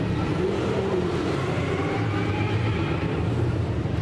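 Supercars V8 race car engine running at low revs as the car rolls slowly past at close range, a steady low note.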